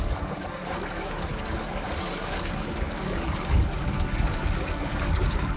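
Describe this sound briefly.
Water lapping and trickling against a boat's hull, with a few low bumps from the water.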